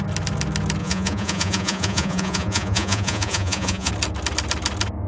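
Typewriter keys clacking rapidly and evenly, stopping about four and a half seconds in, with a low steady hum underneath.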